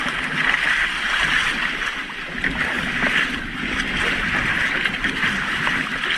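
Steady hiss of sea water washing and sloshing along the side of a small boat's hull, with a fish held alongside.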